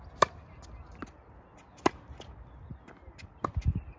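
Tennis ball struck by a racket: two sharp hits about a second and a half apart, with fainter ball bounces between, and a short low rumble near the end.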